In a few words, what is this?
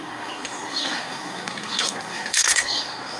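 utility knife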